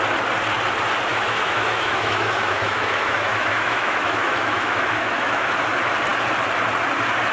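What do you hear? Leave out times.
Walnut peeling machine (Meltem C-120) running: the steady hum of its 1.1 kW electric motor and gear reducer under a constant wet churning as fresh green-hulled walnuts scrape against the grated drum and peeling blades. Water from a hose pours into the drum.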